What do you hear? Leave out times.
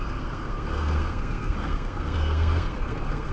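Hero Xpulse 200's single-cylinder engine running at low speed on a rough dirt trail.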